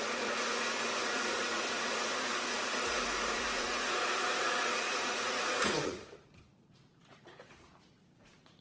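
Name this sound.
blender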